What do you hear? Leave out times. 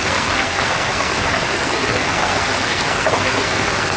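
A creek flowing over rock ledges: a steady, even rush of running water.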